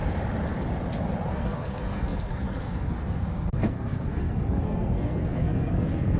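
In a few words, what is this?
grill clamps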